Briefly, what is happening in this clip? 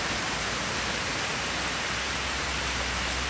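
Waterfall cascading down a rock face into a pool: a steady rushing hiss.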